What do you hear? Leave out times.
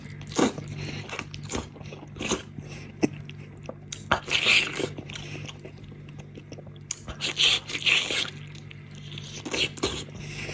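Close-up eating of a spicy braised goat head by hand: wet biting, tearing and chewing of the meat and skin.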